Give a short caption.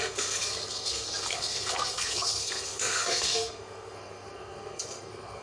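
A steel ladle clinks against a stainless steel pot.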